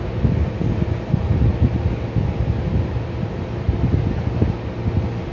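Steady low rumble of room noise with many irregular low thumps.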